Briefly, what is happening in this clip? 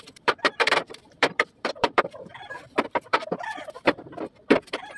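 Hammer blows on a steel truck chassis rail: many sharp, irregular metal strikes in quick succession.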